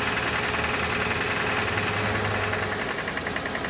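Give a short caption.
A 7.5 kW diesel engine runs continuously while it drives a paddle-blade centrifugal fan through a centrifugal clutch.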